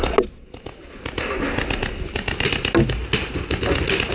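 Camera and gear scraping and rubbing against the planks of a wooden bunker wall, broken by irregular sharp clicks and knocks, the loudest about half a second in and again about three seconds in.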